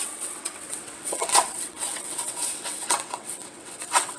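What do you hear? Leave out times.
Cardboard packaging of an LED light bulb being opened and handled.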